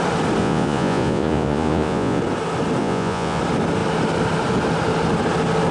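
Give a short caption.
Diesel engine of an excavator on a dredging barge running steadily under load as its hydraulic arm pushes the bucket through the water to move the barge.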